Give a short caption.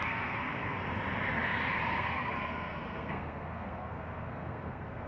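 Road traffic passing on a nearby street: a steady low engine hum with several vehicles swelling up and fading away.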